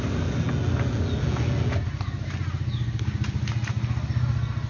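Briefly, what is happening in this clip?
A motor engine running steadily, a low rumble.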